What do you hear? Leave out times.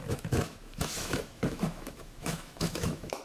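Utility knife slicing along the packing tape on a cardboard box's seam: irregular scraping and crackling of blade, tape and cardboard, coming in spells.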